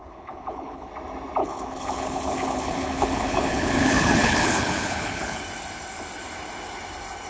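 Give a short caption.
Electric locomotive running on its own passing by: a few sharp clicks from the rails as it approaches.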